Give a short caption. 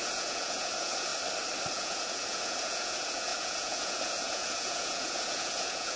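Steady rush of white water churning in the wave below a river weir, close to the water.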